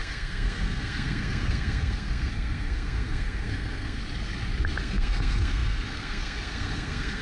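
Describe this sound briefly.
Whitewater rapids rushing and churning around a kayak running the river, heard up close on a kayak-mounted camera.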